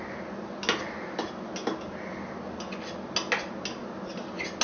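Metal spatula tapping and scraping against a steel plate as it presses and smooths the edges of a slab of soft chana dal paste, a string of light, irregular clicks.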